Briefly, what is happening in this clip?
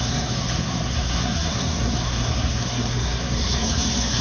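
Caterpillar 301.6 mini excavator's three-cylinder diesel engine running steadily as the arm, bucket and slew are worked.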